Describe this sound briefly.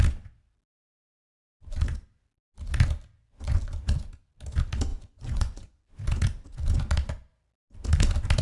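Typing on a computer keyboard.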